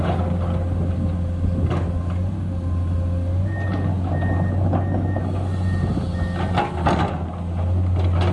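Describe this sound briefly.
Komatsu PC210 hydraulic excavator's diesel engine running steadily under digging load, with occasional knocks. A warning alarm sounds in three runs of quick, evenly spaced beeps.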